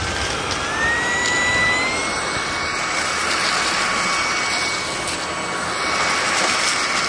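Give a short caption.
Aerus Veridian Endeavor Plus cordless stick vacuum switching on.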